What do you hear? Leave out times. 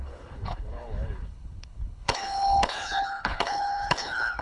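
Rapid gunfire at steel targets, with the struck plates ringing after many of the hits. Rifle shots come first.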